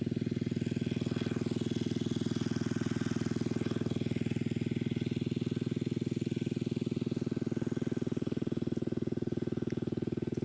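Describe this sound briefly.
Greaves pumpset engine running steadily, driving an irrigation water pump.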